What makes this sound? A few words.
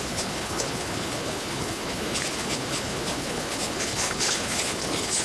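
fingertip tapping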